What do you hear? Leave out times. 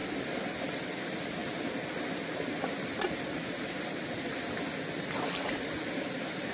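Shallow rocky stream running steadily, with a few faint clicks and knocks from stones or clay pots.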